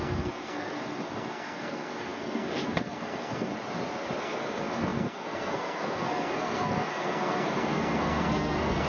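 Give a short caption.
Amtrak passenger train passing at speed.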